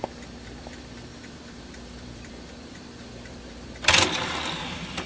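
DVD player's tray-loading mechanism: a few faint ticks, then about four seconds in a sudden clatter and whirr as the loading motor starts driving the disc tray open, fading over about a second. The tray is driven by a loading belt that the owner says is slipping.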